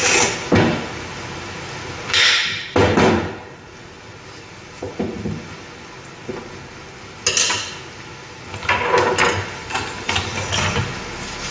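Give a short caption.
Irregular knocks and clatter of kitchen tools being handled on a wooden tabletop, with a kitchen knife cutting through a raw carrot onto the table.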